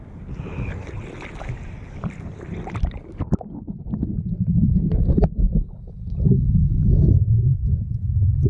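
Water sloshing and splashing around a microphone held at the waterline. About three seconds in, the microphone goes under and the sound turns muffled: a low underwater rumble that swells in uneven surges, with scattered clicks.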